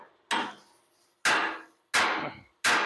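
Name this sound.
hammer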